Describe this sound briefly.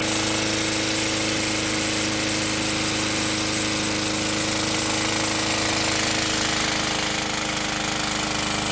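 Small overhead-valve single-cylinder lawn mower engine running steadily on gasoline vapor, drawn through a jar of gasoline-soaked socks instead of liquid fuel.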